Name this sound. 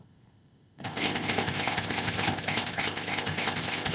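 sewing machine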